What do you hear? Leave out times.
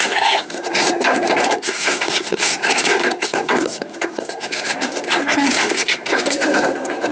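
Scraping, rubbing and scattered light knocks from a worker's footsteps and tool handling on sandy, brick-strewn ground.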